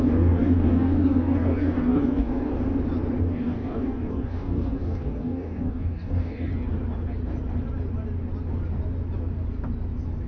subway, tokyo - night train
from Kamiyacho to Ueno station
Minato, Tokyo, Japan